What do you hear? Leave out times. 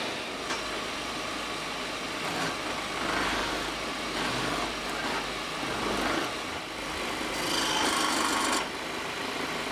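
Wood lathe running with a turned wooden vase blank being sanded by hand as it spins, a steady rubbing rasp.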